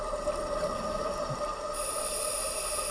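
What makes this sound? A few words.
scuba regulator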